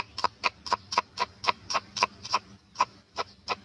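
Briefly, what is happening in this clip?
Cleaver chopping garlic on a thick round wooden chopping block.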